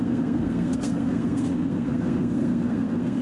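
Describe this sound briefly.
Steady in-flight cabin noise of an Airbus A380, heard from a window seat over the wing: engine and airflow noise, loud and even, with its weight in a low rumble.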